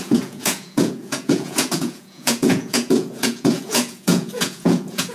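Pogo stick bouncing, its tip knocking on the porch boards and its spring clanking with each hop, about three sharp hits a second.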